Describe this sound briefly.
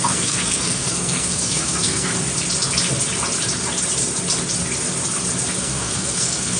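A shower running steadily, its spray hissing and splashing onto the person and the tub floor, with small splatters throughout.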